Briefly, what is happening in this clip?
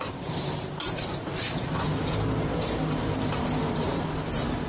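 Scattered small metallic clicks and scrapes as screws are worked loose from the rusted sheet-steel top of a small gas forge.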